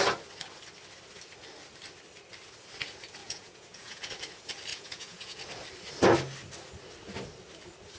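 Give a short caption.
Small steel hardware (nuts, washers and bolts) clinking and scraping against a steel angle-iron bracket as it is assembled by hand, with a few sharper knocks of metal parts set down and two stretches of quick rattling.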